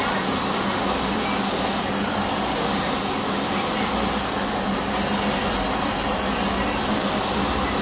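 Hand-held gas torch burning steadily, a constant rushing flame noise with a low steady hum underneath, as it heats a metal ring on a soldering block.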